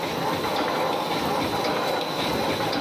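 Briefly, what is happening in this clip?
Electric wire mesh welding machine running, with a steady, even clatter from its welding and mesh-feeding cycle and a steady high whine over it.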